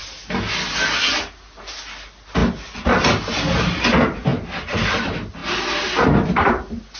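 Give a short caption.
Birch plywood panels of a collapsible shooting table being lifted apart and handled: irregular wooden knocks and scraping.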